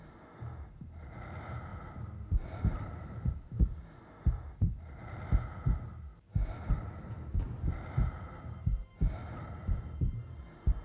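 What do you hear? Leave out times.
Horror-film opening soundtrack.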